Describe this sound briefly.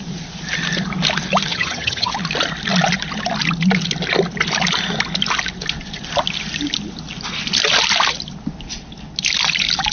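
Water splashing, trickling and dripping as hands scoop and splash cold water in a shallow mountain stream.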